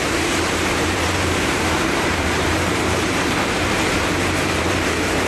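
Heavy rain pouring down steadily, a loud, even rush of downpour with no let-up.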